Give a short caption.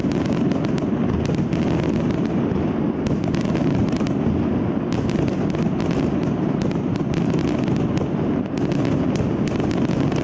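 Aerial fireworks display going off in a dense, continuous barrage of bangs and crackling bursts.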